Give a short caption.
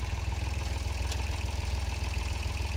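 Compact farm tractor's engine idling steadily, with an even low pulse.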